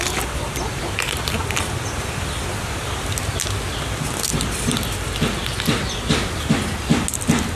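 Cooked prawn shells cracking and snapping in sharp, scattered clicks as the prawns are peeled by hand. In the second half, soft low thuds repeat about three times a second alongside them.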